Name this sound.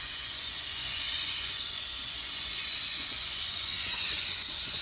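helium inflator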